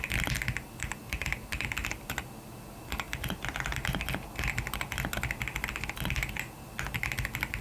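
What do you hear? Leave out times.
Typing on a Royal Kludge R75 mechanical keyboard with lubed RK Brown tactile switches: rapid keystrokes in runs, broken by a few short pauses.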